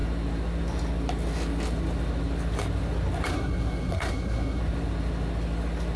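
Three sharp clicks of a small plastic toy being handled, a little under a second apart, about three seconds in, over a steady low hum.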